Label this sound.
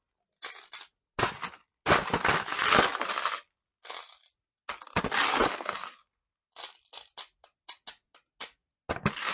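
plastic beads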